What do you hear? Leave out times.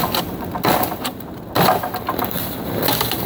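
A 1060 carbon steel katana hacking into brush and thin branches.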